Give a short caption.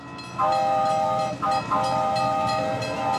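Steam train coming closer.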